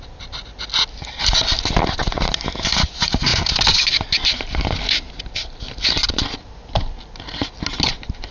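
Irregular scraping, rustling and sharp knocking from things being handled right at the microphone, densest in the first half and thinning out toward the end.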